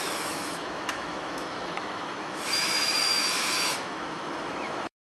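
Handheld cordless screwdriver driving screws to fasten wooden shingle panels, running in two short whining bursts, the second starting a little under three seconds in, with a few light clicks between. The sound stops abruptly about five seconds in.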